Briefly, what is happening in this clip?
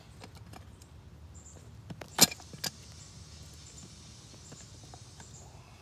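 Hands working on plastic sprinkler valve parts, making scattered clicks and knocks of plastic pieces being handled.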